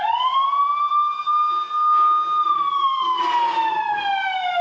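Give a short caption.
Siren wailing in a slow cycle.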